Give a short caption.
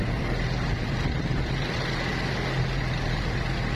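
Engine of a motorboat running steadily while under way.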